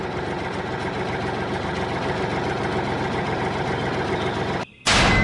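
Tractor engine running steadily at idle with a fast even pulse. It cuts out briefly near the end and a sudden loud blast follows.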